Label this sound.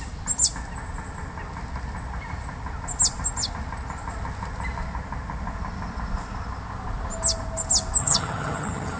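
blue tit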